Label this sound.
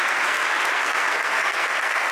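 applause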